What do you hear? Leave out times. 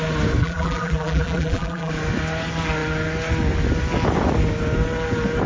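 Massey Ferguson tractor engines and a JF trailed forage harvester running steadily, with a steady machine hum, as chopped grass is blown into a silage trailer.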